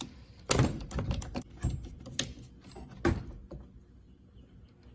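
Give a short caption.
Hands and tools working a wiper arm off its post: a run of sharp clicks and knocks.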